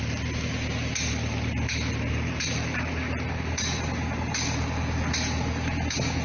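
Steady engine drone of heavy construction machinery running, with scattered sharp knocks and clicks through it.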